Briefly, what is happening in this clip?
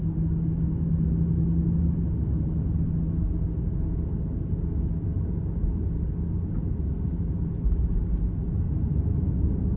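Cabin noise of a Boeing 737-900 taxiing at idle thrust, heard from a window seat over the wing: the CFM56-7B turbofans give a steady low rumble with a steady hum, with no spool-up.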